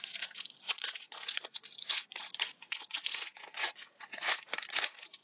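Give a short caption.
A sealed trading-card box and the pack's wrapper being torn and crinkled open by hand.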